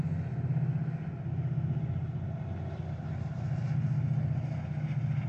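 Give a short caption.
Airplane flying low overhead, its engine sound growing to a peak with sweeping pitch as it passes.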